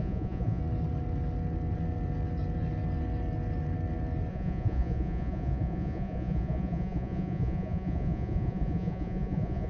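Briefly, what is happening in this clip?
Inside the cabin of an Airbus A320-200, the jet engines run with a heavy, steady rumble and a layer of steady whining fan tones as the airliner rolls along the ground.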